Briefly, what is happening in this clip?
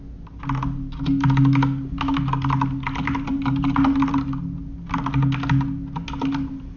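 Typing on a computer keyboard: short bursts of rapid keystrokes with pauses between, as numbers and a spreadsheet formula are keyed in.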